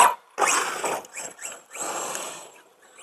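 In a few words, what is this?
RC car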